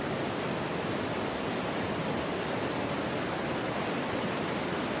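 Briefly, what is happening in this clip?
Waterfall rushing: a steady, dense sound of falling water that does not change.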